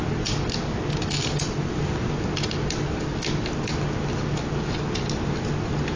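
Metal washers and locking nuts being fitted onto bolts and hand-tightened on a wicker chair frame: irregular small clicks and taps, the sharpest about half a second and a second in.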